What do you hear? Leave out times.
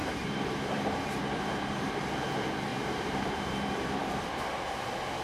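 Hankyu 8200 series electric commuter train heard from on board, running at speed between stations: steady running noise with wheels clattering over rail joints.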